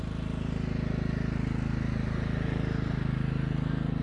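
Riding lawn mower's small engine running steadily as it comes closer, slowly growing louder.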